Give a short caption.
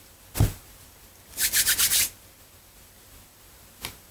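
A deck of Spanish playing cards being handled on a cloth-covered table.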